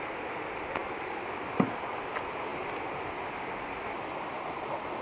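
Steady rush of a rocky stream's flowing water, with a few brief light knocks in the first few seconds.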